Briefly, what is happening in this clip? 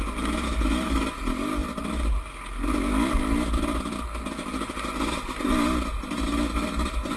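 Dirt bike engine revving up and falling back again and again as it is ridden over rough forest trail, with rattles and sharp knocks from the bike bouncing over roots and ruts.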